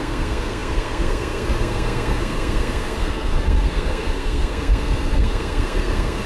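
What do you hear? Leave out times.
Honda VFR750F's V4 engine running at road speed with heavy wind rush.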